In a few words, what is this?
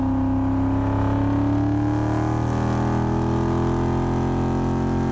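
car engine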